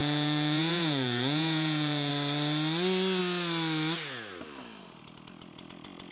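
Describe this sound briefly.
Stihl MS362 two-stroke chainsaw running at full throttle while bucking a large log, its pitch dipping and recovering slightly as the chain loads up in the cut.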